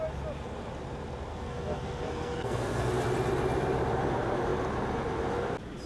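Road traffic ambience: a motor vehicle engine running steadily, growing louder about halfway through and cut off sharply near the end.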